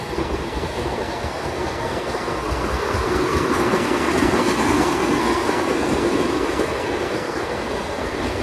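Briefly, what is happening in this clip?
Freight train of tank cars rolling past.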